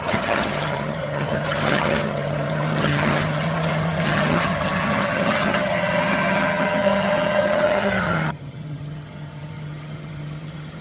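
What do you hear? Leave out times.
1982 Evinrude 15 hp two-stroke outboard motor running under way.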